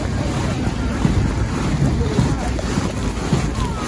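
Wind buffeting the microphone as a steady rushing noise while walking outdoors, with faint voices in the background.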